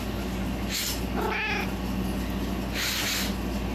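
A domestic cat gives one short meow about one and a half seconds in, just after a puff of breath is blown at it; a second puff of breath comes about three seconds in. The meow is the cat's reaction to being blown on.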